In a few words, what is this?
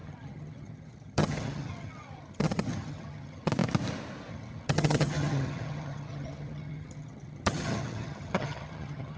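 fireworks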